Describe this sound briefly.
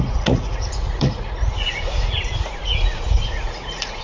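Wooden stair treads being knocked and set into place.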